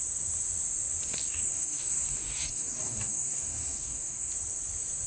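Steady high-pitched chorus of insects trilling, with a few faint clicks, one a little sharper just before the middle.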